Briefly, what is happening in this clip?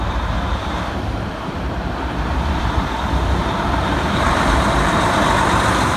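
A track-maintenance dump truck running along the railway track with a steady engine rumble.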